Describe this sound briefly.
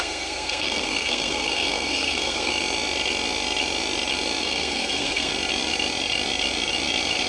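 Hitachi DK225A-14 2.5-inch two-platter hard drive spinning with a steady whine.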